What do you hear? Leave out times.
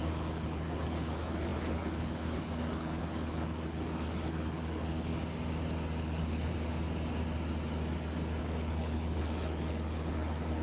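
Engine and propeller drone of a small single-engine propeller plane in flight, heard inside the cabin: a loud, steady low hum.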